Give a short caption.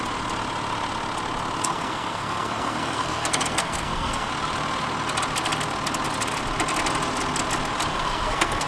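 A 4x4 engine running steadily under load as a bogged SUV is pulled forward through sand on a recovery line, its pitch climbing slowly.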